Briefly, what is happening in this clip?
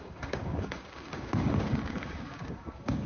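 Aerial fireworks shells bursting.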